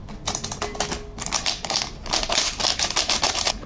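Small paper sachet of vanilla sugar being shaken and tapped empty over a bowl: a quick run of dry papery rustles and taps from about half a second in until just before the end.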